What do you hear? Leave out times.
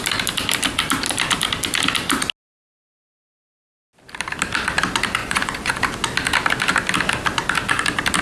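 Continuous fast typing on a NuPhy Air96 low-profile mechanical keyboard, first on Gateron Blue 2.0 clicky switches.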